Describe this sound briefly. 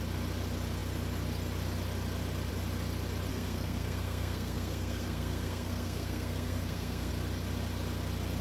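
An engine idling steadily at a constant speed, an even drone with no revving.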